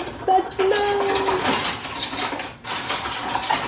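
Metal ladle clinking and scraping against the inside of a stainless steel pot as cake batter is scooped, with repeated short knocks; the sharpest knock comes about half a second in.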